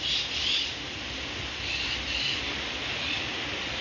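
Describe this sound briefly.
Forest aviary ambience.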